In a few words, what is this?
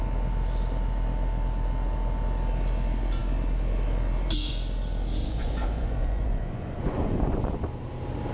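air conditioner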